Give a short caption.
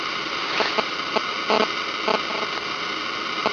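Mac mini (early 2009) hard drive seeking during boot.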